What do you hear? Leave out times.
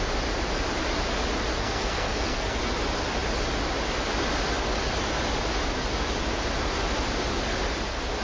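Steady rushing noise of wind and sea on the open deck of a ferry under way, with a heavy low rumble beneath it.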